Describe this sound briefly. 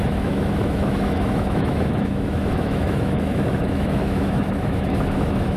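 Harley-Davidson Road King's V-twin engine running at a steady cruise on the highway, its even engine note over a constant rush of wind and road noise.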